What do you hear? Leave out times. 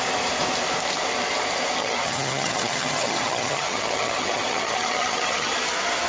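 Steady rushing air noise from a running fan-type appliance.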